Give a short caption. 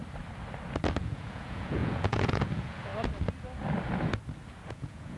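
Daytime fireworks: aerial bombs bursting overhead in a rapid, irregular volley of sharp bangs, some in quick clusters, with a deep rumble rolling on between them.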